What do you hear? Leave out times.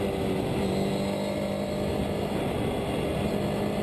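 Road-racing motorcycle engine running hard at high revs on track.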